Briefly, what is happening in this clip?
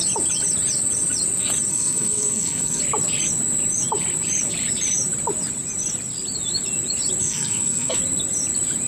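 Outdoor ambience: a steady high-pitched insect drone with many short, high chirps and a few faint ticks.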